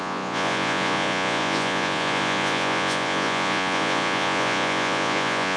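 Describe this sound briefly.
A fire engine's diesel engine idling steadily.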